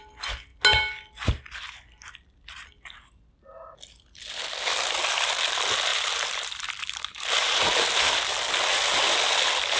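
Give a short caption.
A wooden spoon knocking and scraping against a glass bowl while stirring shredded potato, the glass ringing briefly with each knock.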